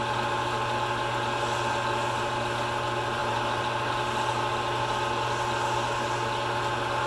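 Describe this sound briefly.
Small pen-turning lathe running steadily with a constant hum, while a hand-held chisel cuts a spinning acrylic pen blank on a pen mandrel.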